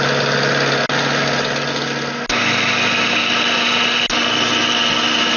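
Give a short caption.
Vertical milling machine running.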